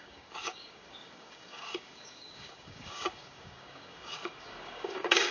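Knife blade shaving a short bamboo tube by hand: four short scraping strokes about a second and a quarter apart. Near the end comes a louder, longer scrape and knock as the knife is laid down on the wooden bench.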